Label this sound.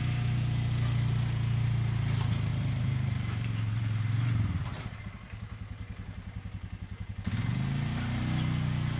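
siren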